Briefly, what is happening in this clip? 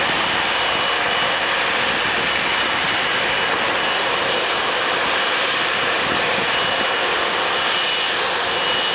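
Boeing 777-200's twin General Electric GE90 turbofans running at taxi power: a steady jet rush with a thin high whistle that comes and goes.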